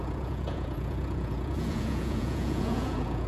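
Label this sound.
diesel engine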